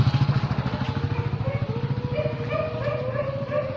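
An engine running at idle with a rapid low throb. From about one and a half seconds in, a long drawn-out animal call rises slowly over it.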